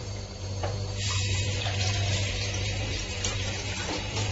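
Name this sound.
pouring water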